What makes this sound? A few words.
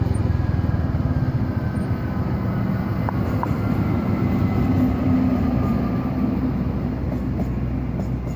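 train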